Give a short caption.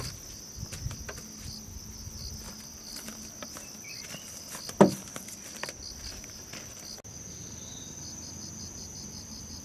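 Insects chirping in rapid pulsed trains over a steady high drone, like a chorus of crickets or cicadas.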